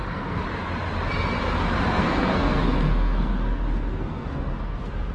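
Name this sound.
car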